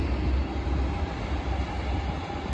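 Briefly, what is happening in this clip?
Class 37 diesel-electric locomotive 37422 running as a light engine.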